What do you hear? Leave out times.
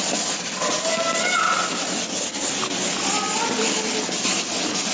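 Hand writing: a pen scratching across a writing surface in continual short strokes, with a few faint short squeaks now and then.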